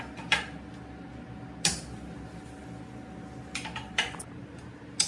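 Several sharp clicks and taps of tools and small metal engine parts being handled during the engine restoration work. The loudest comes about one and a half seconds in, with a cluster of smaller ones about three and a half seconds in.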